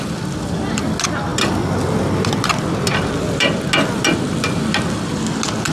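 Metal spatulas clinking and scraping on a steel flat-top griddle as corn and melted cheese are tossed and folded, in irregular sharp clinks over a faint sizzle.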